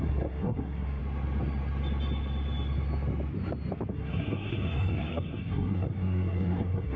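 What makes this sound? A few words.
auto-rickshaw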